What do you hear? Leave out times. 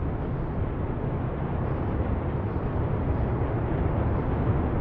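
SpaceX Super Heavy Booster 10's 33 Raptor engines firing during a static fire test: a loud, steady, deep rumbling noise. The engines performed perfectly.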